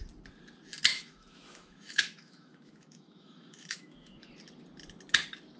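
Hand cutters snipping five times at irregular gaps of one to two seconds, trimming cable ties and spiky willow rod ends off the neck of a willow crab pot.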